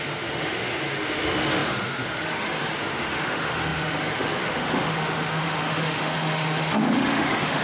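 Diesel engine of a Tata Hitachi Shinrai backhoe loader running steadily as the machine drives in. About seven seconds in there is a single sharp, loud knock.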